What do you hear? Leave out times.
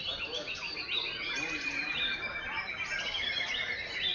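Many caged white-rumped shamas singing at once: a dense, overlapping tangle of loud, varied whistles, chirps and rapid trills that never pauses.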